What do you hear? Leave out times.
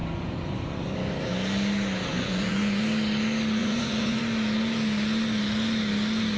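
John Deere 4430 pulling tractor's diesel engine running flat out under load as it hauls the pulling sled.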